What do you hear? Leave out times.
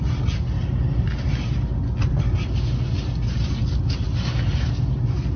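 Damp paper towel rubbing and wiping on a door and its frame around the hinges, in short irregular swipes, over a steady low hum.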